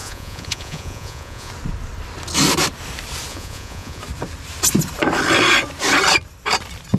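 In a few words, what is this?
handling noise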